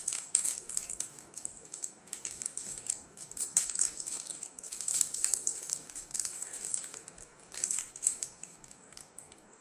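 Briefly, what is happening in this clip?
Cellophane wrapper of an Alpenliebe hard candy crinkling and crackling as it is twisted open by hand.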